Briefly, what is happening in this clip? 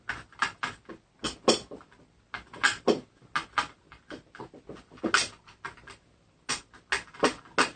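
Small metal blades on a robotic mower's cutting disc clicking and rattling against the plastic disc as they are wiggled by hand, with a screwdriver working the blade screws. This frees a blade that its screw had pinched. Irregular clicks and short clattering runs, a few louder than the rest.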